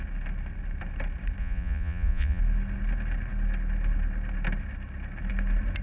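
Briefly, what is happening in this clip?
Land Rover Discovery 300Tdi's 2.5-litre four-cylinder turbodiesel running steadily as the vehicle drives along a muddy off-road track, a low rumble with many short sharp clicks and knocks scattered through it.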